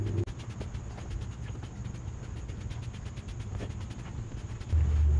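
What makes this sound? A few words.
insects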